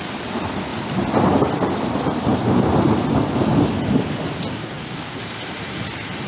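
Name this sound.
thunderstorm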